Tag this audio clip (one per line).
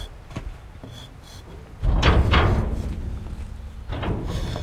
brick
fx
metal
sound
strange